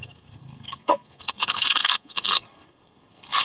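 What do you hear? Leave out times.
Knife cutting and peeling the sheaths off fresh bamboo shoots: scattered small clicks and a few short scraping rustles.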